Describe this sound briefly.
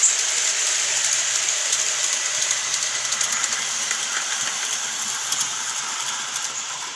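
Garden-railway model steam locomotive and its carriages running on metal track.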